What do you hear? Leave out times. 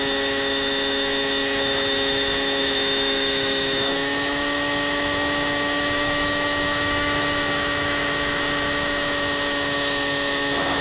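RC model airplane's motor heard close up from the onboard camera, loud and whining.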